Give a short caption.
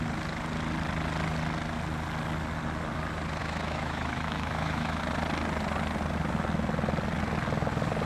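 Close-range twin-turbine helicopters: a Bell 427 running on the pad with its rotors turning, a steady rotor hum under turbine noise.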